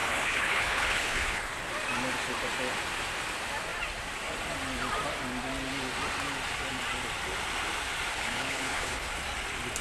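Small waves washing onto a sandy beach, the hiss of the surf dropping about one and a half seconds in, with men's voices talking in the background.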